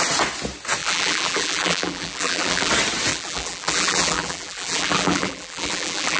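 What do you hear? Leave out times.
Plastic bubble wrap rustling and crinkling in irregular swishes as a wrapped laptop is handled and pulled out of its box.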